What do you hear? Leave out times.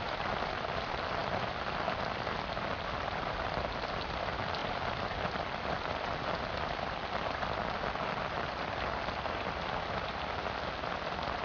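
Heavy rain falling steadily: a dense, even hiss of countless drops, with no lulls or thunder.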